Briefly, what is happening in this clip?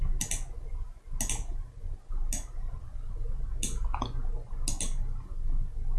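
Computer mouse clicking: several short bursts of rapid ticks.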